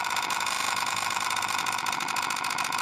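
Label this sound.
fan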